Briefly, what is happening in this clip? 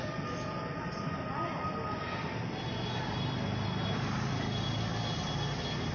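Steady street noise from a running motor vehicle, with a few faint steady tones held over it.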